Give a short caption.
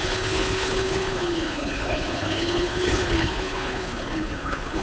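Wall-mounted Starmix hair dryer blowing air steadily.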